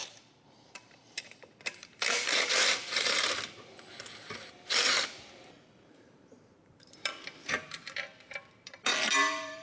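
Metal exhaust parts and tools being handled: several short scrapes and scattered clicks. Near the end comes a sharp metal clank that rings on briefly with several tones.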